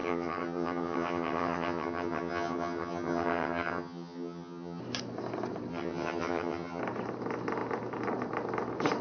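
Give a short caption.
Sheer organza drawstring bags rustling and crinkling as Ragdoll kittens pounce and scramble through them, in several stretches broken by brief pauses, over a steady low hum.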